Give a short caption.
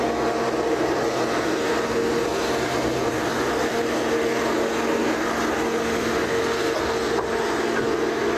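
A steady machine hum at a constant pitch, running without a break, over a wash of noise.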